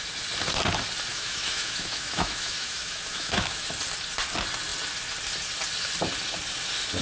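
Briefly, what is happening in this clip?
Floured chunks of snapping turtle meat frying in hot oil in a cast-iron skillet: a steady sizzle with sharp pops scattered through it.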